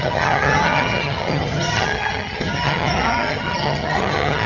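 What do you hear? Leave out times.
Basketball game sounds in a reverberant school gym: the ball bouncing on the hardwood court, sneakers squeaking on the floor, and players and spectators calling out.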